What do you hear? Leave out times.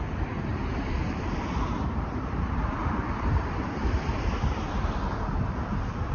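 Road traffic going by.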